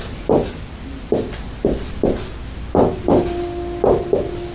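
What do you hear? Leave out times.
Whiteboard marker writing.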